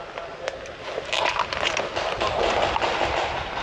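Dry twigs snapping and dead conifer branches scraping against clothing and gear as someone pushes through dense forest undergrowth, a run of crackling starting about a second in and easing off near the end.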